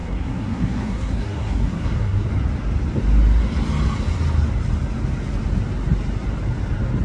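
Steady low rumble of outdoor background noise, with a louder swell about three seconds in.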